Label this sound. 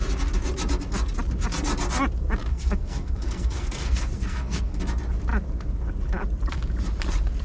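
puppy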